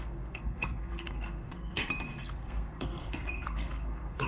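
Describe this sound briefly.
A metal spoon clinking now and then against a ceramic bowl as cereal in milk is scooped, with chewing between the clinks.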